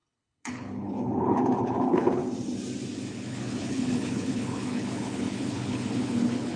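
Tabletop wet grinder running, its two grinding stones rolling and rasping on soaked rice in the steel drum over a steady motor hum. It starts suddenly about a second in and cuts out for an instant near the end.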